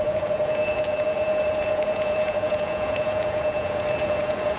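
Jet airliner engines running at a steady speed: a constant whine over an even rushing noise, with a fainter higher whine coming and going.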